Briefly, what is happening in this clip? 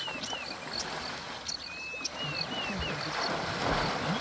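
Water splashing and sloshing as African elephant bulls swim, roll and wrestle in a waterhole.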